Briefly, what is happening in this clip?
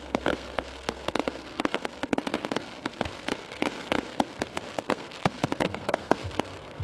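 Aerial fireworks bursting: a dense, rapid run of sharp bangs and crackles, with louder reports scattered among them.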